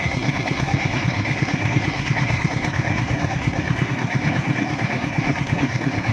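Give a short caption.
A small engine or motor running steadily at a constant idle, with a fine rapid pulsing and no change in speed.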